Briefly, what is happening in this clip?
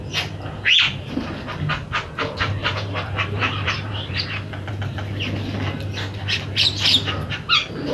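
Mixed flock of house crows, common mynas and rock pigeons calling.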